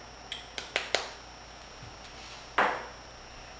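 A few light clicks of kitchen utensils being handled at the counter, a quick cluster about half a second in, then a short brushing swish near the end.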